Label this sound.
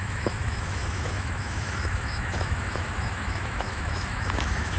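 insects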